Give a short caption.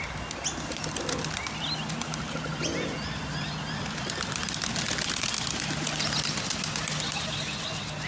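Small birds chirping faintly.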